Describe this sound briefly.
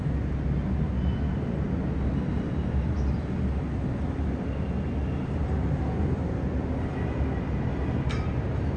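Steady low rumble of heavy city traffic, many vehicles running at once on a congested avenue.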